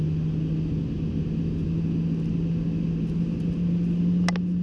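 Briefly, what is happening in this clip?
Boeing 777-200LR's GE90 jet engine heard from inside the cabin.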